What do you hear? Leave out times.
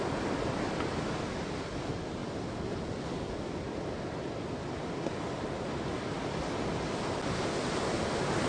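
Ocean waves breaking in a continuous rush of surf, with wind on the microphone.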